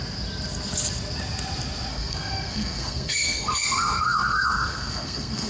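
A steady high-pitched insect drone, with bird calls a little past halfway: two sharp high calls, then a quick run of rising notes.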